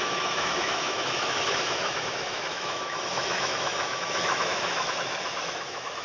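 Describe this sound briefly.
Narrow-gauge steam locomotive working hard as it passes with a long goods train.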